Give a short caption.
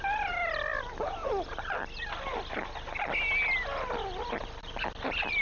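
White stork chicks in the nest giving repeated short begging calls that fall in pitch, mixed with scattered sharp clicks.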